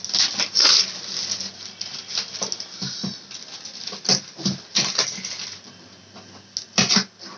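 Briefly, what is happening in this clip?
Plastic mailer and paper packaging crinkling and rustling as a parcel is cut open with scissors and torn apart, in irregular bursts with sharp crackles.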